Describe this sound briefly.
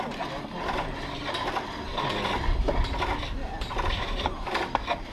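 Several pole lathes being worked at once: hook tools scraping and cutting green-wood bowl blanks, with many sharp clicks and knocks from the lathes and tools.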